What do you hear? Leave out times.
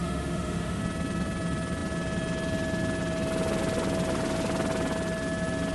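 Helicopter in flight, heard from inside the cabin: a steady, loud rotor and engine noise with fast low pulsing from the blades and several steady whining tones.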